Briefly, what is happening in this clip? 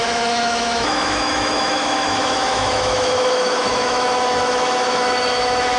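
Ryobi cordless drill running steadily at speed with an even whine, spinning a 3D-printed gear pump submerged in a bathtub as it pumps water.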